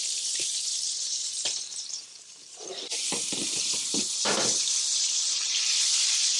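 Garlic, lemon juice and oil sizzling in a stainless steel skillet. The sizzle dies down briefly near the middle, then picks up again and grows louder as a pat of butter melts in the hot pan and is pushed around, with a couple of short clicks.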